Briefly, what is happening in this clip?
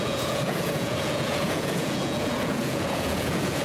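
Norfolk Southern double-stack intermodal train's well cars rolling steadily past, the wheels pounding over the interlocking's switches and rail joints with a few sharp clanks, over a steady high wheel squeal.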